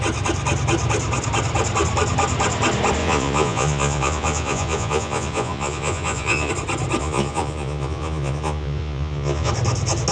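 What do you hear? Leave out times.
A fine hand file rasping along the edge of an acrylic amulet frame in quick back-and-forth strokes, trimming and smoothing its side, with a few short pauses.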